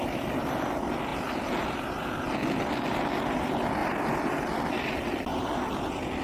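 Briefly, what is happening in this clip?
Handheld power carving tool grinding into wood while texturing a carved beard: a steady, rough whirring noise.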